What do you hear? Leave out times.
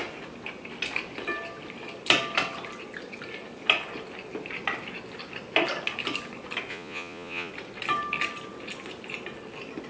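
Ramen being eaten from a large ceramic bowl: a metal spoon and chopsticks clink and tap against the bowl again and again, some clinks ringing briefly. There are slurps of noodles and broth.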